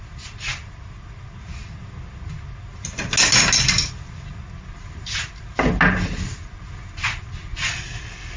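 Kitchen handling noises at a stovetop: a brief noisy burst about three seconds in, a sharp thump a couple of seconds later, then a wooden spoon starting to stir sugar syrup in a stainless steel pan near the end.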